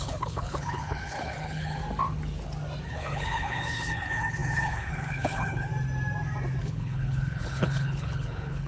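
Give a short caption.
Ayam Cemani chickens.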